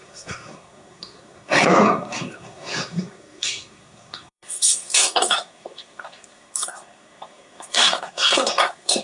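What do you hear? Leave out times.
Irregular clicks, knocks and light rattles of plastic parts being handled and fitted together: an electric pencil sharpener's motor mount, battery pack and plastic gears going into its plastic case.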